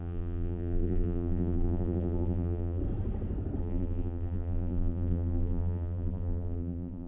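Street ambience dominated by a steady low rumble, swelling slightly through the middle, that cuts off suddenly near the end.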